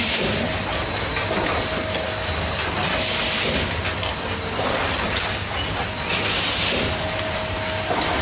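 Bottle-filling machinery on a cosmetics production line running in cycles: a short hiss about every one and a half seconds, over a faint steady tone.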